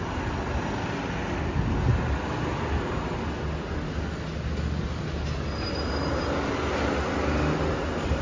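Busy city street noise led by a continuous low rumble of motor traffic, with a steady low engine hum joining about halfway through.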